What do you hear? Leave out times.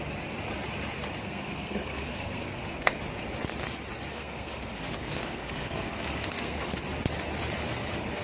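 Stick (shielded metal arc) welding: the arc crackles and sizzles steadily as a vertical bead is run up a seam in steel plate.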